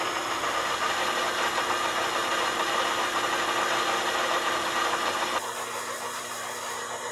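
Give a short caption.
Metal lathe turning a steel shaft while the cutting tool skims the shaft's collar flat to make a bearing surface.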